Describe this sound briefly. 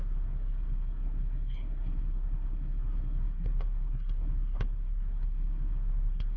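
JCB Fastrac 1125 tractor engine running steadily, heard from inside the cab.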